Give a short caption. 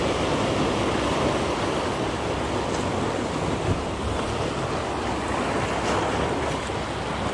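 Sea waves breaking and washing over shore rocks close by, a steady rush of surf, with wind on the microphone.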